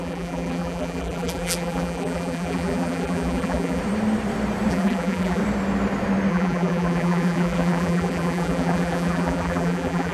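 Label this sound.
truck engine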